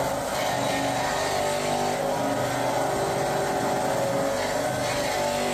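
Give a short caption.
Flex 24-volt cordless reciprocating saw running steadily under load, its 18-teeth-per-inch light-duty blade sawing into the steel of a trailer frame. The blade's teeth are being stripped off by the heavy steel, so it barely cuts.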